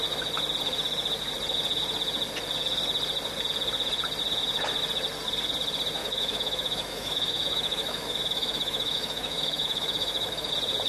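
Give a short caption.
Night chorus of crickets: a continuous high-pitched trilling, with a few brief sharp chirps or ticks over it.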